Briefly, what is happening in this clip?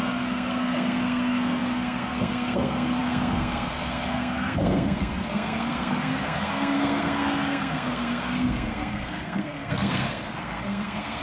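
Mack front-loading garbage truck running with a steady drone that dips and rises in pitch several times as its hydraulic arms work the forks to lift a dumpster. A few loud metal clanks come from the forks and bin.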